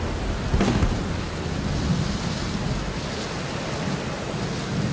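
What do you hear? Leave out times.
Thunder rumbling over steady rain.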